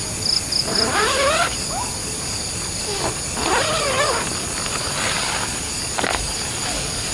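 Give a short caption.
Crickets and other night insects chirring steadily.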